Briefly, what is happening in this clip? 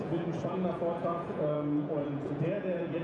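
Speech: a man talking in German into a handheld microphone.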